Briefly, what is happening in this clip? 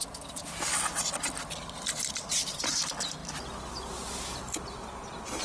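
Scattered light clicks, taps and short rustles over a faint low rumble: handling noise as small firecrackers are set out in a clear plastic bucket on sand.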